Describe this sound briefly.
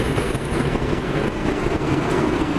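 BMW 325i straight-six engine heard from inside the cabin under hard driving.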